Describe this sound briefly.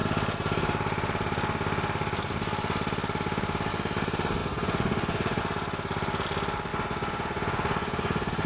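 PowerFist 196cc single-cylinder four-stroke engine (a Honda clone) idling steadily on a go-kart frame.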